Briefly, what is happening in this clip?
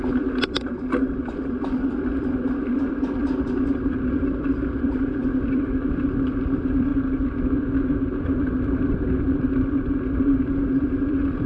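A small vehicle's engine running steadily at low speed as it drives along a rough concrete road, with road and wind noise underneath.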